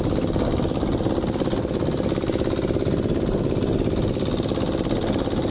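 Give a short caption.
Fishing boat's engine running steadily under way, a constant loud drone.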